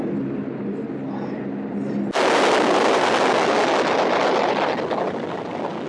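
A steady low drone of several held tones, then a sudden cut about two and a half seconds in to loud wind rushing and buffeting past skydivers in freefall, heard on a helmet-mounted camera.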